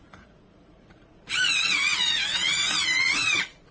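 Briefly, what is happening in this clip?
Brustro electric pencil sharpener's motor whirring as its blade grinds a pencil, the whine wavering in pitch with the load.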